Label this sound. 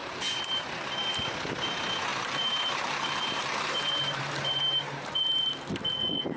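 reversing alarm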